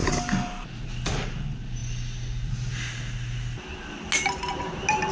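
Wind chime knocked and ringing: a sharp knock about four seconds in, then several clinking strikes with ringing notes. Before it, a low steady hum.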